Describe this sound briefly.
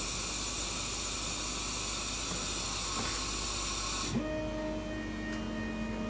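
Compressed air hissing faintly and steadily through the air-assist hose and nozzle of a NEJE 3 Pro laser engraver, let through by its electrically switched solenoid valve.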